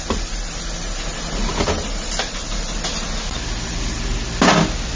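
Engine parts being handled on a bare diesel engine block: a few light metal clicks as the front gears are worked by hand, then a louder short clatter near the end, over a steady low hum.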